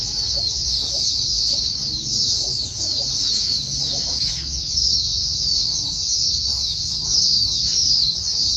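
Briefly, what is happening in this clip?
A dense chorus of many small birds chirping together, a steady mass of short, high, falling chirps, over a low rumble.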